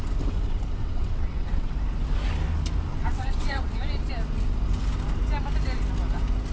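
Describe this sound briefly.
A motor vehicle's engine running steadily under a heavy, constant low road rumble, with voices speaking briefly now and then.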